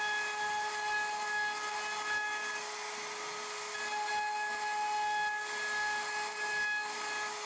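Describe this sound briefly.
CNC router spindle whining at a steady pitch with a hiss of cutting as its small bit carves a relief into a wooden door panel.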